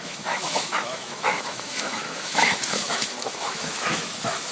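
A dog barking faintly now and then, short sounds spread out with gaps between them.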